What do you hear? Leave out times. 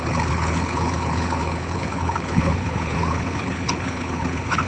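Diesel engines of a JCB 3DX backhoe loader and a tractor running steadily while soil is loaded into the tractor's trolley, with a few short louder knocks.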